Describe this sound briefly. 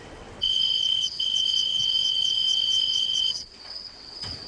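Crickets chirping at night.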